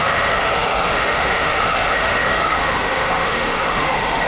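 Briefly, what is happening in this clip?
Handheld hair dryer running on its cold setting, blowing on curly hair.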